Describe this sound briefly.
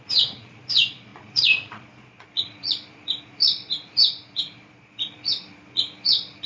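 Brown-throated sunbird (kolibri kelapa, wiceh) singing.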